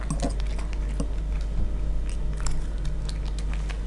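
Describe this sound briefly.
Toy poodle eating: close, irregular chewing and biting with wet mouth clicks and small crunches.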